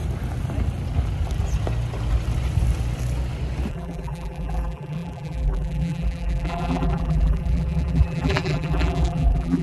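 An off-road SUV's engine running steadily, growing louder about five and a half seconds in, with a few short clicks and knocks near the end.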